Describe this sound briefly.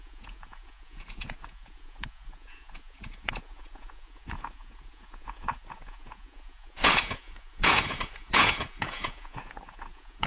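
Shotgun fired close by, nine shots in all.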